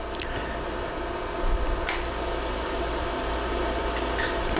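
LaserStar jewelry laser welder firing single pulses, each a sharp click, as 14K yellow gold filler wire is fused onto the base of an earring post to thicken it. The shots come a few at a time: two close together at the start, a strong one about two seconds in, and more near the end. A steady high whine sounds from the second-second shot to the last, over a constant low machine hum.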